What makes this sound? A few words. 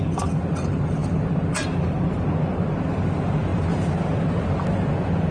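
object set down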